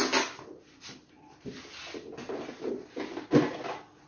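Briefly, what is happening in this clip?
Plastic lunch box, lid and tableware clattering and clinking on a kitchen counter as food is packed.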